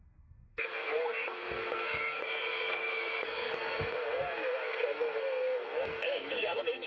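Homebrew direct conversion phasing receiver switching on abruptly about half a second in through its small loudspeaker. It brings shortwave band noise, steady heterodyne whistles and wavering, garbled single-sideband voice.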